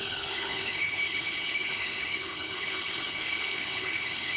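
Electric welding arc on a steel vessel plate, a steady hiss held throughout.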